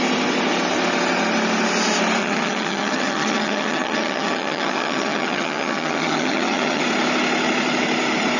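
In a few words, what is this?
tractor engine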